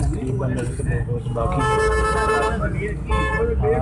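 A vehicle horn sounds once, a steady tone about a second long near the middle, over the low rumble of traffic and the ride.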